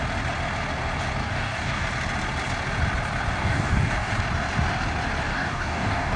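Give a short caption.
Forest-service fire truck's diesel engine running steadily at idle, a continuous low rumble.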